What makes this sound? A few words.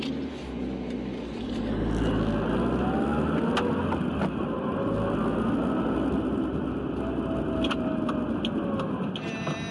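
vehicle engine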